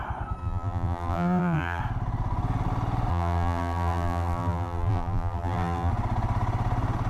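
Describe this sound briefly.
Royal Enfield Himalayan's single-cylinder engine running as the loaded motorcycle rolls through a toll lane and pulls away.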